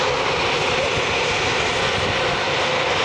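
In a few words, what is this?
jet engine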